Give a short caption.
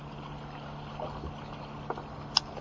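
Steady low hum of a small motor.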